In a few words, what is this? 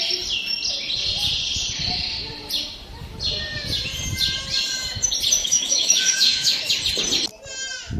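songbird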